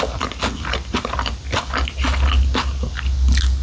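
Close-miked chewing of a ricotta club sandwich with crisp lettuce: irregular crunches and wet mouth clicks, several a second, with a bite into the sandwich near the end. A steady low hum runs underneath.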